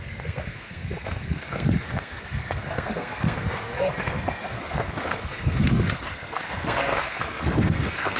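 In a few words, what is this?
dog splashing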